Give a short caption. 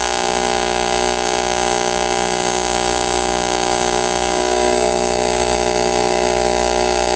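AC TIG welding arc on aluminum plate at 170 amps.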